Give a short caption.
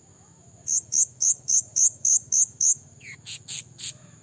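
Male blue-crowned hanging parrot calling.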